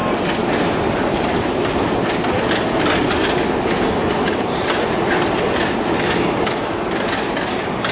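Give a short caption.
Long metro escalator running, a steady mechanical rumble with a continual irregular clatter of clicks from the moving steps and machinery.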